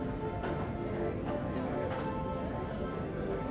Soundscapes > Urban
Alley Streetmusic Greece
ambience with streetmusic in greece at a coast, restaurants, people..
chatter, streetmusic, greece